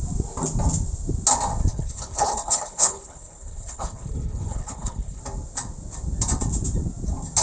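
Irregular light clinks and taps of thin steel plates knocking against each other and against a square steel-tube rocket stove as they are fitted together into its top, with some handling and scraping between. The sharpest tap comes about three seconds in.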